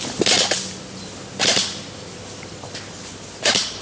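Airsoft rifles firing short bursts of sharp cracks, four bursts of a few shots each.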